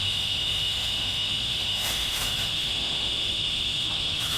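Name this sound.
insects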